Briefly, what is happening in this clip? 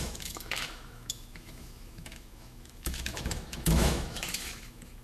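Pliers gripping, twisting and tearing spot-welded nickel strips off the 18650 cells of an ebike battery pack: irregular metallic snaps, clicks and scrapes as the welds give.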